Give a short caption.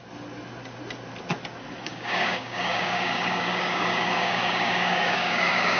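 Steady hissing static with a buzzing hum from a vintage tube TV's speaker, tuned to no signal.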